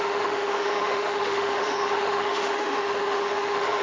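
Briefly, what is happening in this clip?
Fishing vessel's engines and deck machinery running with a steady drone: a constant mid-pitched hum over hiss.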